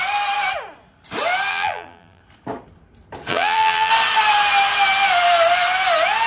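Cut-off wheel tool grinding through metal on a dirt bike. Its high whine winds down about a second in, runs again briefly, dies away, then spins back up around three and a half seconds in and keeps cutting, the pitch wavering as the wheel bites.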